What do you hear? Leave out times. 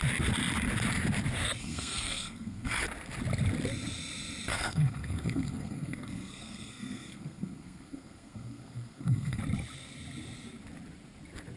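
Scuba diver's regulator breathing heard through an underwater camera housing.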